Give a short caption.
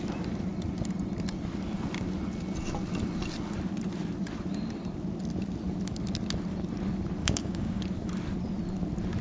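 Wood campfire crackling, with irregular sharp pops and snaps, over a steady low hum.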